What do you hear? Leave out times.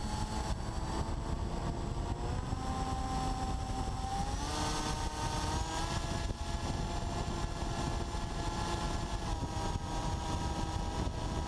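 Brushless electric motor and propeller of an FPV Raptor RC plane whining in flight, with wind rushing over the onboard camera.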